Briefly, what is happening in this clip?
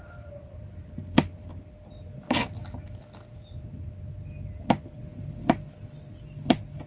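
Food preparation by hand.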